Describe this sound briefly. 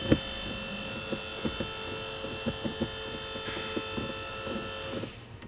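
A steady electrical hum made of several held tones, with scattered light clicks and knocks of plastic dashboard trim and a screwdriver being handled.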